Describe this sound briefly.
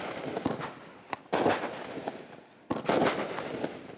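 SkyCrafter 'Snow Flake to Avalanche' Cat 2 medium-noise firework barrage firing shot after shot.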